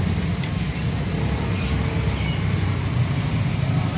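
Steady low rumble of motor vehicle engines running in the background.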